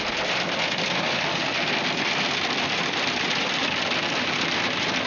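Rain mixed with small hail pelting down hard: a loud, steady, dense hiss of countless small impacts.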